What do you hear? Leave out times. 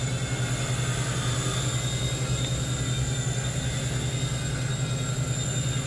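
Syma S39H XL fixed-pitch RC helicopter in flight: a steady whir from the rotor blades under a high whine from the electric motors.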